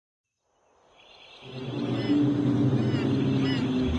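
Silence, then forest ambience fades in over about a second: a steady low rumble with short bird chirps repeating several times over it.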